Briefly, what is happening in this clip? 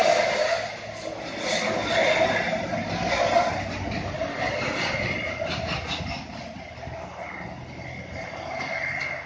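Heavy diesel trucks, Isuzu Giga and Hino 500, labouring round a steep bend one after another, with motorbike engines passing in the first part.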